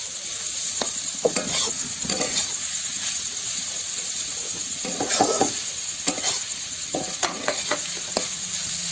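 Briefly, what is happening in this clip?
Sliced bitter gourd, onion and green chillies frying in oil in a black wok, a steady sizzle, while a metal spatula scrapes and knocks against the pan at irregular intervals as the mix is stirred.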